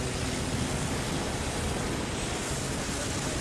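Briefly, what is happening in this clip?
A single-engine aerobatic biplane in flight: a steady engine and propeller drone under an even, broad rushing noise.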